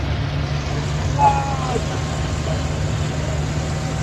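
Tourist jeep's engine running steadily under load as it climbs a steep, narrow hill road, heard from on board with a low drone and road rumble. A short, falling cry cuts through about one and a half seconds in.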